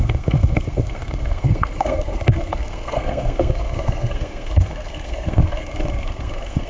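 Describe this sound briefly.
Underwater sound picked up by a snorkeler's camera just below the surface: muffled water sloshing with frequent short, low thumps and knocks, and a few faint, short high chirps.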